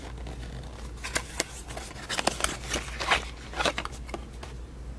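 A small cardboard perfume box handled and opened by hand: over about three seconds there is a cluster of papery scrapes, rustles and light clicks as the end flap is pried open and the glass bottle is drawn out.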